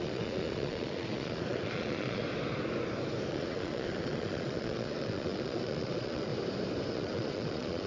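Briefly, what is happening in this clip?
Steady rushing of a small creek spilling over a low waterfall and riffle of logs, an even unbroken water noise.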